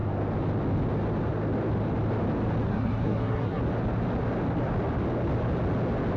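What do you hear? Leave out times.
Yamaha FZ150i's single-cylinder engine running steadily at speed, a constant hum under heavy wind rushing over the action-camera microphone.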